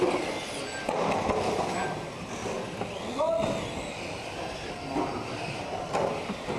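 Electric RC mini cars racing on a carpet track: their motors whine up and down in pitch as they accelerate and brake, over a steady hiss of tyres on carpet, with indistinct voices in a hard-walled hall.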